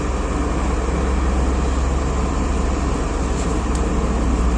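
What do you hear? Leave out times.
Heavy trucks' diesel engines running as they drive off the ferry across the port yard, a steady low rumble with no pauses.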